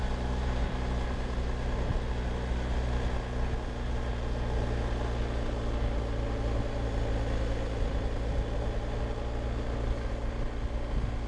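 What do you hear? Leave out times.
BMW R1250 GS boxer-twin engine running at a steady cruise, mixed with constant wind and road rush at the helmet-mounted microphone, with no change in speed.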